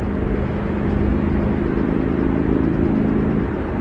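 Steady low hum of a distant engine over a soft continuous rush of outdoor background noise. The hum dips briefly about three and a half seconds in.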